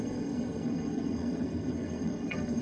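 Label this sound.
hammer and anvil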